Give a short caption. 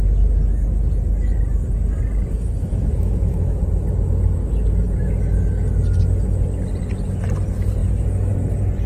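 A steady low rumble, with a few faint high chirps and light clicks over it.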